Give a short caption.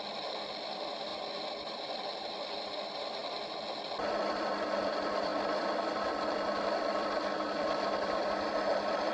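Steady radio static: a constant hiss with faint fixed whining tones from a radio receiver, held open for spirit-box style listening.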